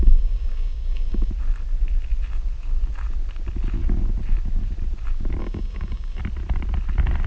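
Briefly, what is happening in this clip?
Low rumble and scattered crunching of a vehicle rolling along a gravel road.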